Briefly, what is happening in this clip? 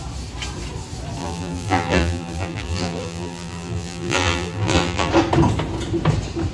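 Steel jack handle and spare-tire winch rod being fitted together and worked through the rear bumper: scattered knocks and scraping.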